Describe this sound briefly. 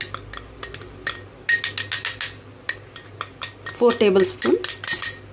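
Kitchen utensils clinking and tapping against a glass plate as spoonfuls of flour are added.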